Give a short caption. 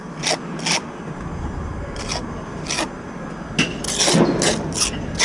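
Steel brick trowel scraping mortar and working bricks into a course: repeated short scrapes.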